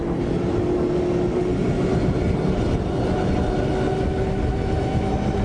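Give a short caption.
Four Mercury Racing 450R supercharged V8 outboards running hard at speed: a loud, steady drone with several held engine tones over a rush of water noise.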